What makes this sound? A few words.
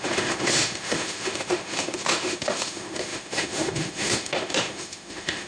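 plastic wrapping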